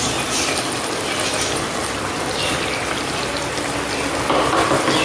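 Cooking oil poured from a plastic bowl into a clay pot of simmering chicken masala, with soft pouring and bubbling. A short louder sound comes near the end.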